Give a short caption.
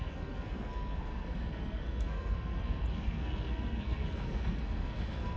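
Train passing: a continuous low rumble of rolling rail wagons.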